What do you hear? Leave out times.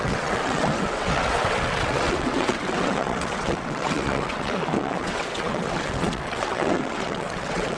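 Rushing whitewater of a class II river rapid, with frequent splashes around the kayak and wind buffeting the microphone.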